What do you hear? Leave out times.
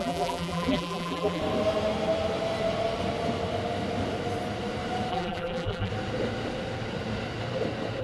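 A Shirasagi limited express electric train moving away along the tracks. Its motor hum slowly falls in pitch over wheel rumble and clatter, and the sound fades as the train recedes.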